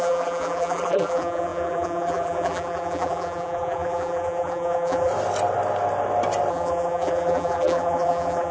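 Small electric jamu press for rhizomes and leaves running steadily, its electric motor and worm-gear reducer turning the pressing screw with an even hum. Two sharp knocks, about seven seconds apart, are the loudest sounds.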